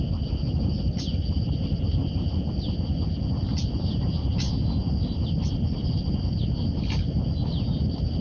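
Insects trilling steadily on two high pitches, with about half a dozen short, sharp bird-like chirps scattered through, some sliding downward, over a steady low rumble.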